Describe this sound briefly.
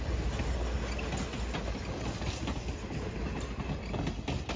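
Train hauled by steam locomotive 4501 running by on the rails, with a low rumble and wheels clicking over the rail joints.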